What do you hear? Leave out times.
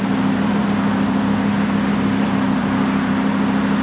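Lamborghini Huracán's 5.2-litre V10 idling steadily, with a constant even drone and no revs.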